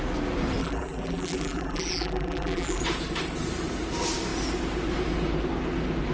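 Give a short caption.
Cummins LT10 straight-six diesel of a Leyland Olympian double-decker bus, heard from inside the lower deck, running steadily.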